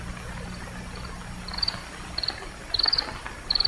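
Crickets chirping: a string of short, high chirps about every half second, faint at first and growing louder near the end.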